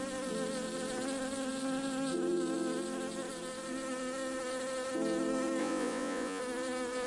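Paper wasps buzzing: a steady, wavering drone of several pitches at once, the lower ones shifting a few times.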